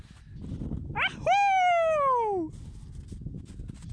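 A single loud, high-pitched vocal call about a second and a half long, jumping up sharply and then falling steadily in pitch, over a low rumbling noise.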